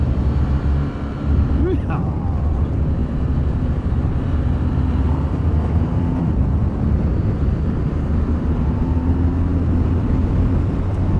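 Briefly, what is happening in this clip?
BMW R1250GS boxer-twin engine pulling steadily along a winding road, its revs rising and falling gently, under heavy wind rush on the camera.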